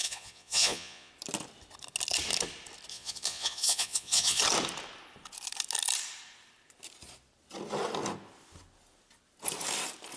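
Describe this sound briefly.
Support material being peeled and torn by hand off a 3D-printed PLA part: a string of short, uneven tearing and scraping pulls with gaps between.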